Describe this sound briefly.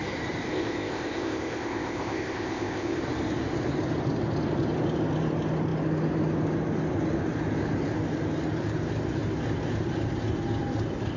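Class 50 diesel locomotive's English Electric 16-cylinder engine running as it hauls a train slowly past, growing louder as it draws near.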